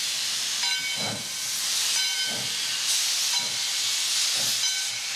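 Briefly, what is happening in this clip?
Two steam locomotives, Mikado 40 and Mikado 3025, pulling a passenger train away.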